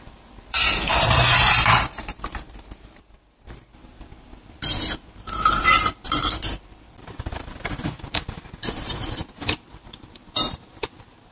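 Metal serving spoon and fork scraping a stainless-steel frying pan and clinking against a plate as pasta with fried eggs is dished up: one longer scrape about half a second in, then several short scrapes and clinks.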